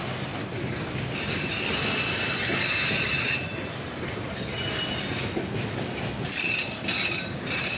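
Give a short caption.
Loaded freight wagons rolling past: a steady rumble of steel wheels on rail.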